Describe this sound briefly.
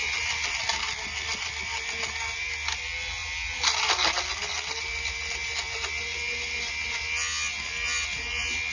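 Agaro electric lint remover running, its small motor spinning the blades with a steady whine as it is rubbed over a jacket's fabric, shaving off the pills.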